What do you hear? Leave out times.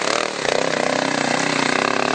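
Dirt bike engine revving hard under load as the bike climbs a steep dirt hill, its pitch rising and falling with the throttle.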